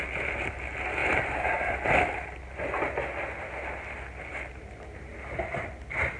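Clear plastic packaging rustling and crinkling as it is handled, coming and going irregularly, over a steady low hum.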